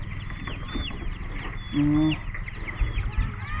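Birds chirping: a quick, scattered series of short high peeps, each falling in pitch, over a low steady rumble, with a brief low hum about halfway through.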